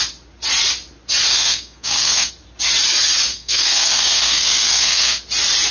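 Aerosol can of high-heat spray paint hissing in about seven short bursts with brief gaps between them, one burst lasting nearly two seconds in the second half.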